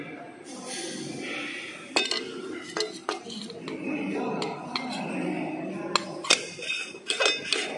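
Metal food tins clinking and knocking against a stainless steel turntable and against one another as they are picked up and set down by hand, a string of sharp irregular clinks from about two seconds in.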